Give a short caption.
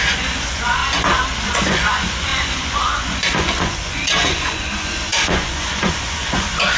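Sliced eggplant frying in hot oil with a steady sizzle, while a utensil stirs it around the pan, giving repeated sharp scrapes and clicks against the pan.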